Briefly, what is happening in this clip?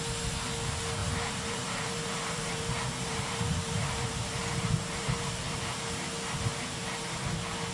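Steady hiss with a faint steady hum tone and a low rumble underneath.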